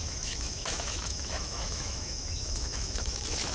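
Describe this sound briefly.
Mango tree leaves and branches rustling, with sharp clicks, as raw green mangoes are picked by hand.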